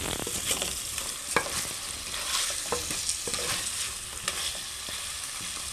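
Chicken pieces sizzling in their sauce in a metal pot as a spoon stirs them, with a steady hiss and a few light clicks of the spoon against the pot.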